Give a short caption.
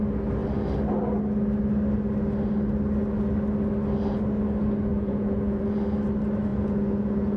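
A motor running steadily nearby: a loud, constant hum that holds one pitch and never changes.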